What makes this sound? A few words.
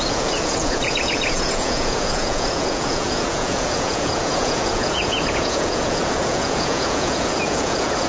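wind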